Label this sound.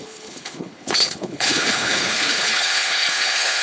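gas torch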